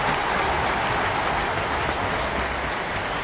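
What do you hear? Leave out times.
Steady crowd noise like applause, with a few short sharp clicks scattered through it.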